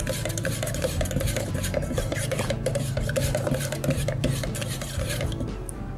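A flat stirring stick scraping and knocking around the inside of a metal tin as epoxy primer is stirred, with fewer, quieter scrapes near the end.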